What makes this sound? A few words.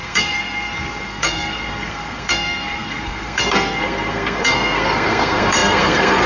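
crossing bell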